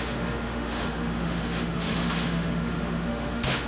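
Kitchen handling noises over a low steady hum: a soft rustle or two, then a single sharp knock a little under three and a half seconds in.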